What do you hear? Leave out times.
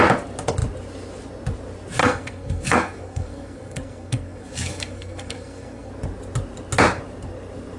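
Kitchen knife slicing yellow squash on a thin plastic cutting mat: a sharp knock each time the blade cuts through and strikes the board.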